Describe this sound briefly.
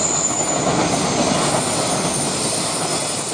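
Container freight train's wagons rolling past, the wheels clattering over the rail joints with a steady rumble. Thin high-pitched wheel squeals come and go throughout.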